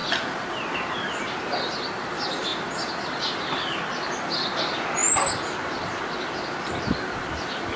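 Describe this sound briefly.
Small songbirds chirping and twittering in the background.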